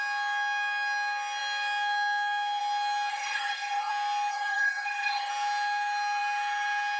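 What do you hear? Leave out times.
Federal Signal 2001-SRN rotating electromechanical outdoor warning siren sounding a steady, high-pitched alert tone for its weekly test.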